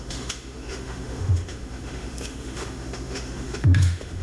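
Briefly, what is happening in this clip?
Close-miked chewing of pizza.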